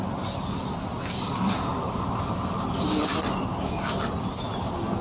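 Insects trilling steadily in one continuous high-pitched band, with a few faint clicks over low background noise.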